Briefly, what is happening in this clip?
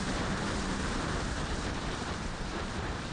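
Dirt bike engine running at speed, largely covered by a steady rush of wind over the microphone.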